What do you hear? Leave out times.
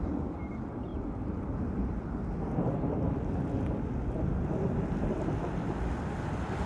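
Strong wind buffeting the microphone.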